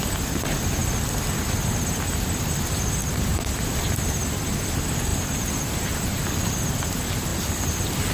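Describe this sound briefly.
Outdoor ambience: insects trilling steadily at a high pitch over a low rumble.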